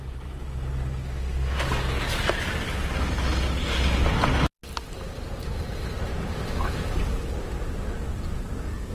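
Strong wind of about 30 knots buffeting a travel trailer, heard from inside as a low rumble under a steady hiss, with a few faint ticks. The sound drops out for an instant about halfway through.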